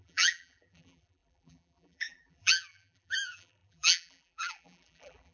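Shiba Inu puppy giving a run of short, high-pitched yips, about seven in all, several of them sliding down in pitch.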